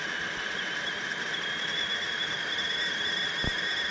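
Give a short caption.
Stainless-steel whistling kettle on a camping gas stove beginning to whistle as the water comes to the boil.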